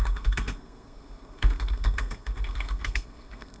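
Computer keyboard typing: a quick run of keystrokes, a pause of under a second, then a second, longer run of keystrokes.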